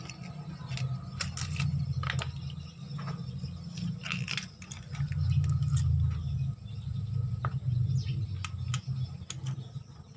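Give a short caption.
Knife scraping and cutting a whole fish on a board: a scattered run of short sharp clicks and scrapes, over a steady low hum.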